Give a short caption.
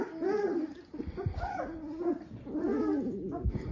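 Three-week-old Dalmatian puppy making a run of short, whiny grunts and squeaks while it mouths and chews on fingers, with a couple of soft low bumps.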